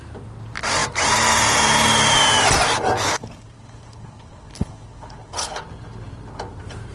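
A cordless drill runs in a short burst, then runs steadily with a whine for about two seconds, with a sharp click just before it stops. A few faint knocks follow.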